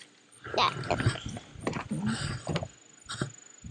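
Soft rustling and a few light clicks of a hand-held camera being moved about, after a short spoken "yeah".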